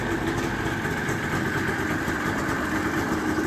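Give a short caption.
Yamaha Excel V snowmobile's two-stroke engine idling steadily.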